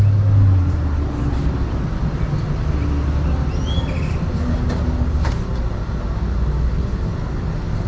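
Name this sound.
vehicle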